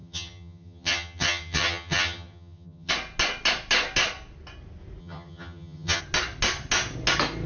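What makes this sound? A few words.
hammer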